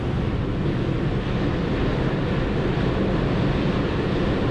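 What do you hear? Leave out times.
New York City subway train running between stations: a steady, loud rumble and rattle of the wheels on the track, with no change in pace.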